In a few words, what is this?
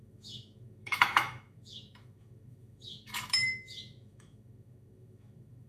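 kitchenware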